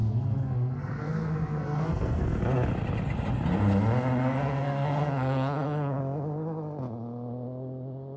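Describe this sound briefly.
Rally cars driven hard past on a loose gravel stage, engines revving up and dropping back again and again through quick gear changes, with gravel and mud sprayed by the tyres. Several separate passes follow one another, each starting abruptly.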